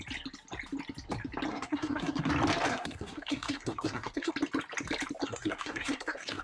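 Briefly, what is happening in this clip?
Liquid descaler concentrate pouring from an upturned plastic jug into a flexible plastic bucket, with a continuous, uneven splashing that runs without a break.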